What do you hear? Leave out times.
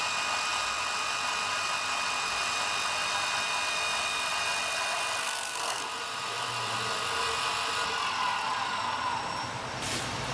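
CNC wood lathe turning a wooden blank into a gourd shape: a steady high motor whine over the hiss of the cutter shaving the spinning wood.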